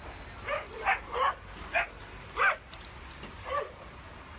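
Dog barking during rough play: about seven short, high barks in quick succession, stopping a little before the end.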